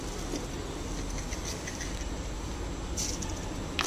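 Steady low rumble of a gas stove burner heating an aluminium kadai while sesame oil is poured into it in a thin stream. A few sharp clacks come about four seconds in and are the loudest sound.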